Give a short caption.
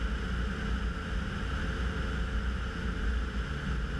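Tanarg air trike's pusher engine and propeller running steadily in level cruise flight, an unbroken drone that holds the same pitch and loudness.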